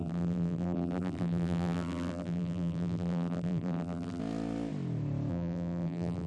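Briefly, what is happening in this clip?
Polaris RZR side-by-side engine revving up and down again and again under hard driving, its pitch climbing and dropping with each stab of throttle. The sound jumps abruptly a few times.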